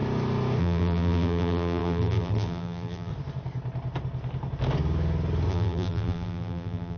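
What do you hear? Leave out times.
Motor-vehicle engine running at low revs.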